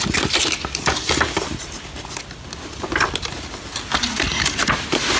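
A paper booklet and cardboard packaging being handled and pulled out of a box: soft, irregular rustles, crinkles and taps.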